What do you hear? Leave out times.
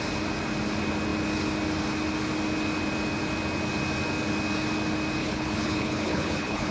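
Yotta UV flatbed printer running while it prints: a steady whirring hum with a constant high whine.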